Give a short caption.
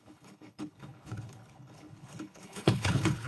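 Steel chain links clinking and rattling against black iron pipe fittings as the chains are handled and hooked onto the pipe frame, a dense clatter of small metal clicks.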